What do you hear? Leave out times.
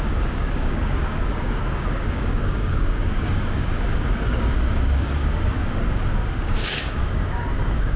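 Town street ambience.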